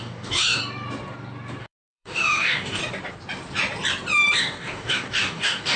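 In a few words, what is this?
parakeet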